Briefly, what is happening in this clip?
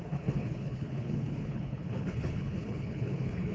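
117-series electric train heard from inside the driver's cab as it runs through station trackwork: a steady low rumble with the wheels clicking over rail joints and points.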